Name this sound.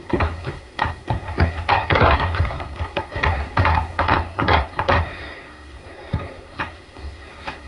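fork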